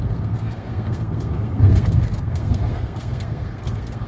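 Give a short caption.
Mercedes-Benz car heard from inside the cabin while driving slowly.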